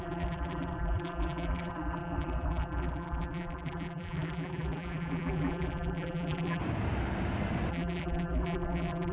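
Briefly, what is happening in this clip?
Small DJI Mini 2 quadcopter hovering nearby.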